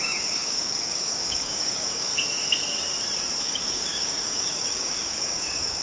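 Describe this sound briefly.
A steady, high-pitched drone of insects.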